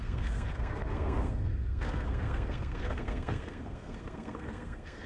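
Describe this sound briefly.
Wind rumbling on the microphone and tyres running over a dirt trail as a Canyon Spectral 29 mountain bike is ridden at speed, with a few knocks and rattles from the bike over rough ground.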